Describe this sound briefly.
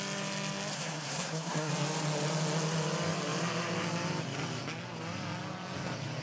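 Engines of several compact pickup race trucks running on a dirt track, a steady low engine drone with revs rising and falling, while people talk nearby.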